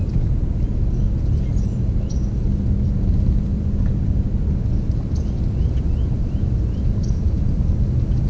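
Steady low outdoor rumble with a faint constant hum under it, and small birds chirping faintly now and then, a short run of quick notes a couple of times.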